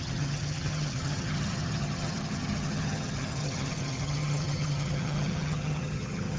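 P-51D Mustang's Packard Merlin V-12 engine and propeller running at low taxi power: a steady, deep drone.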